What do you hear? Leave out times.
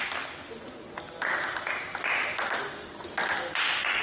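Plastic table tennis ball bouncing and being tapped between points.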